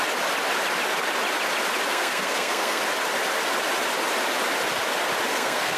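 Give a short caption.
Shallow river flowing steadily around stepping stones, a constant rushing of water.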